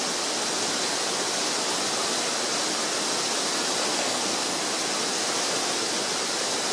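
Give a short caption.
Steady rush of water from a large waterfall.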